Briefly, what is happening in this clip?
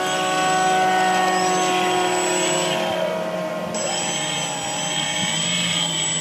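Electric motor and propeller of a Multiplex FunCub radio-controlled plane taxiing on grass.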